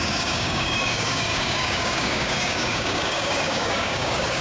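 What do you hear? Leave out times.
Union Pacific double-stack container train rolling past at a steady level, its well cars' wheels clicking regularly over the rail joints.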